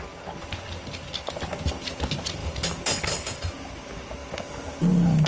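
A Maltese puppy chewing and pawing at soft rubber toys on a mat: small scattered clicks, taps and rustles. About five seconds in, a louder low-pitched sound cuts in.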